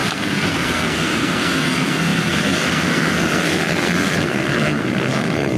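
A field of junior motocross bikes, a mix of two-stroke and four-stroke engines, revving hard and accelerating away together off the start line. The high rasp of the engines thins out near the end as the pack pulls away.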